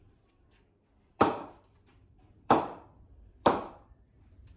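A cricket ball bounced three times on the face of an SS 10 Supreme grade 2 English willow bat: three sharp, ringing knocks about a second apart. The bat's ping is excellent and the ball comes off the face well.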